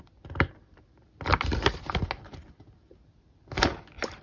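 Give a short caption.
Folded paper guide sheet being unfolded and handled.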